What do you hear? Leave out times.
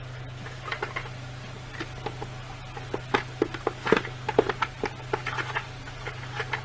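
Hasbro Lightning Collection Red Ranger helmet, a hard plastic helmet, being handled and pulled down over a head: irregular clicks, taps and rubbing of plastic against hands and head, over a steady low hum.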